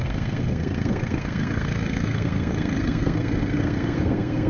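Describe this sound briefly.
Motorcycle engine running steadily under way, with road and wind noise on the microphone.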